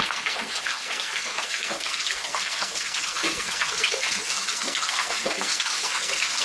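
Stream water trickling and splashing among boulders: a steady patter of small drips and gurgles, with one brief knock right at the start.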